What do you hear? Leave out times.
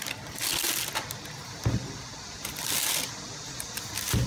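Tissue wrapping paper crinkling in several bursts as it is folded back inside a cardboard shoebox, opening with a sharp crackle. There are a few soft thuds as the sneaker is handled in the box.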